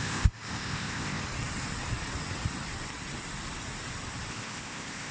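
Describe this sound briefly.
Muddy floodwater rushing over rocks and stones as a steady, loud wash of water.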